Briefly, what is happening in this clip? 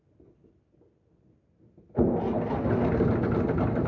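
A few sharp knocks and clicks from the tractor's gear lever being worked.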